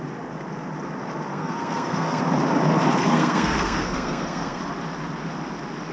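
A car driving past, its sound swelling and fading over a few seconds and loudest about three seconds in.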